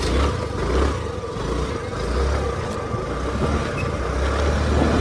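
Motor scooter riding along, its small engine running under a heavy, uneven low rumble of wind buffeting the microphone.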